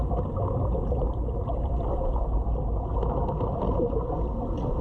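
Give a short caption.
Muffled underwater noise in a swimming pool: a steady low drone with gurgling from the scuba diver's exhaust bubbles.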